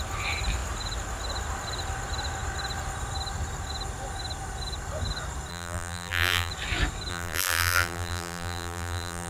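A cricket chirping steadily, high-pitched, about twice a second, over a faint steady insect hum. A few short rustles come near the end, the loudest about seven and a half seconds in.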